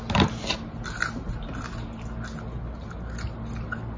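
Close-up chewing and biting of a meal of buffalo wings and fries, in scattered wet clicks with the loudest bite about half a second in. A faint steady low hum runs underneath.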